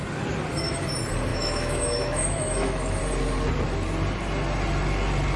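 Steady heavy truck-engine rumble with hiss, a low hum setting in about a second in.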